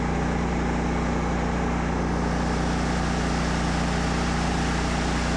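Toro Grandstand Multiforce stand-on machine's engine running at a steady speed, an even low hum with no revving.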